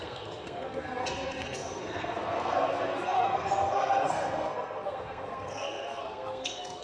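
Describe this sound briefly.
Basketball being dribbled on a hardwood gym floor, with short sneaker squeaks and spectators' voices echoing in the hall.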